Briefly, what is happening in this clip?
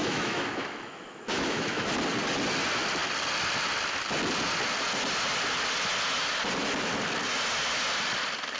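A 21-shot, 500-gram consumer fireworks cake firing its shots in quick succession.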